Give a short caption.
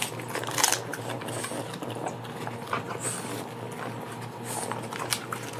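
A French bulldog–Boston terrier mix chewing a dried poultry treat.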